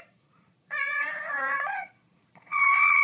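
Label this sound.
baby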